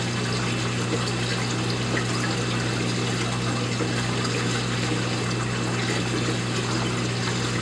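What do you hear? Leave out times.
Saltwater aquarium's filtration running: water steadily trickling and splashing over a constant low pump hum.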